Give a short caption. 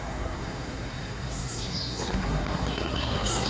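Outdoor street ambience: a low steady rumble of distant traffic with a few short bird chirps and a thin steady high tone, plus a few faint clicks.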